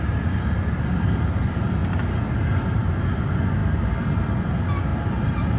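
Steady low roar of a glass hot shop: the gas-fired glass furnace, its door open for a gather, together with the shop's blowers and exhaust fans.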